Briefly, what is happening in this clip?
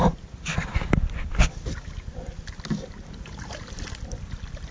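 Kayak paddling on calm water: the paddle blade dipping and water splashing and dripping in irregular strokes.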